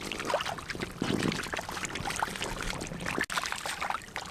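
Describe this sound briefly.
Large catfish flopping and thrashing in wet mud and shallow muddy water, a dense irregular sloshing and slapping of mud and water.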